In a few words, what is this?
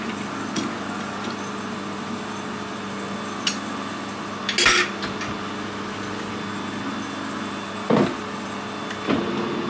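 lathe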